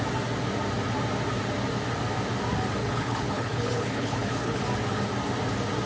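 A steady low mechanical hum, with faint light clicks as roti dough is rolled out with a wooden rolling pin.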